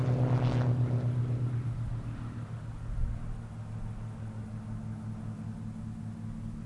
Aerodrom Grobnik
Aero-meeting-show @ Grobnik field.
Pilatus plane in the air.
22 May 2007, 13:15